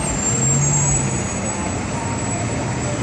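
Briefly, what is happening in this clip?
Steady low rumble of engine and traffic noise.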